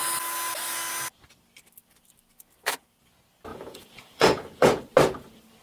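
Cordless drill-driver with a socket running at a steady speed, spinning out a bolt from a two-stroke motorcycle engine's crankcase; it stops abruptly about one and a half seconds in. A few seconds later come a small click and then three sharp knocks in quick succession.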